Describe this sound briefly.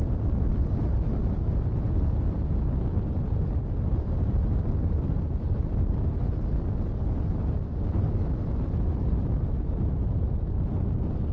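Wind noise from airflow rushing over the onboard camera's microphone on a flying RC sailplane: a loud, steady, low rumble.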